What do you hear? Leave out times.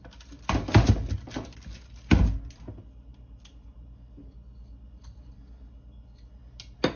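Scattered rustles and knocks of parchment paper and a metal baking sheet as hands rub olive oil over butternut squash halves and turn them over.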